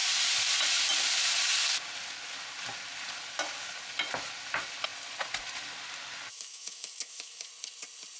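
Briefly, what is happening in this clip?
Diced onion landing in hot oil in a frying pan and sizzling loudly, stirred with a wooden spoon that clicks and scrapes against the pan.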